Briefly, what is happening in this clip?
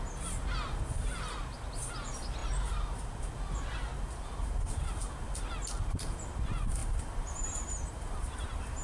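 Many birds calling at once: dense short falling chirps with a few high whistled notes, over a low wind rumble on the microphone.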